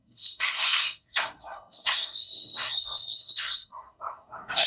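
Birds chirping outdoors, with a rapid string of high, evenly repeated chirps about two seconds in and shorter lower notes near the end. A loud, roughly one-second burst of noise comes just before the chirps.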